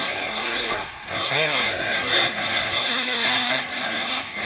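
Enduro motorcycle engine under load on a steep loose hill climb, the revs rising and falling repeatedly as the throttle is worked, with dips about a second in, at two seconds and near the end.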